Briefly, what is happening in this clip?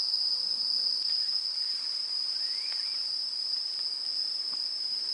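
A chorus of crickets chirring, a continuous high trill that holds steady throughout.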